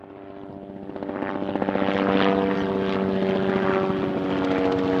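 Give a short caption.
An aircraft flying past.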